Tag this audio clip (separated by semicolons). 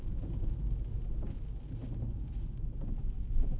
car; city; driving; field; inside; noise; raining; street; traffic; windshield; wiper